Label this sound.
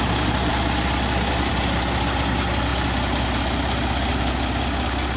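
truck engine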